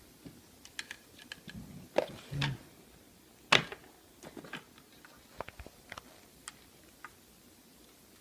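Handling noise from plastic tubing and things on a workbench: scattered light clicks and knocks, with one sharper knock a little under four seconds in.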